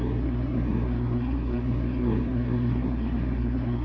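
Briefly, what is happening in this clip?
Steady, unchanging machine hum with a constant low tone.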